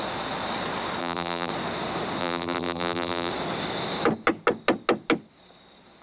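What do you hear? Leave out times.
Steady background hiss with a faint high tone.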